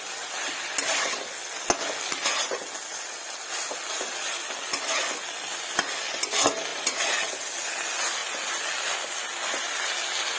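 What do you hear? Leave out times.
Spatula stirring okra and potato pieces in a frying pan (kadai), with irregular scrapes and knocks against the pan over a steady sizzle of frying.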